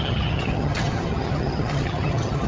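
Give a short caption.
Footsteps crunching through dry leaf litter and twigs.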